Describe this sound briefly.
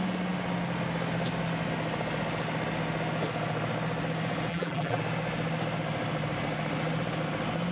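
Turbocharged Farmall 400 tractor engine pulling a weight-transfer sled under load, running steadily.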